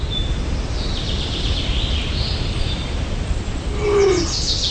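Outdoor ambience with birds chirping high and a low steady rumble. Near the end a small brass bugle starts playing.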